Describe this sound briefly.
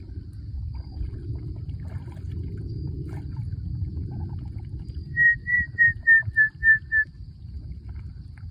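Pond-side outdoor ambience: a steady low rumble like wind on the microphone, with a faint steady high whine and scattered light ticks.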